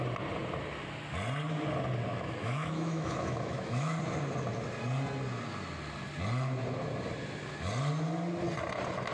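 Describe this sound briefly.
Mercedes-AMG GLE 53's turbocharged inline-six blipped repeatedly through an aftermarket performance exhaust: about eight quick revs, each rising and falling in pitch, with sharp pops and crackles as the revs drop.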